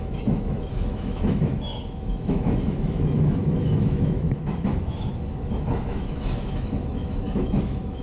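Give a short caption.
Inside the cabin of a JR Hokkaido H100 "DECMO" diesel-electric railcar under way: the steady rumble of the running gear and wheels on the track, with a faint steady hum.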